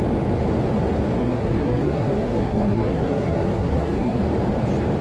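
Steady engine and airflow noise inside an aircraft's cockpit on final approach to land, an even low rumble with a faint steady hum.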